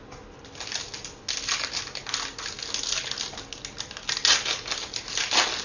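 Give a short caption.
Crinkling and rustling of trading-card packaging and cards being handled and opened.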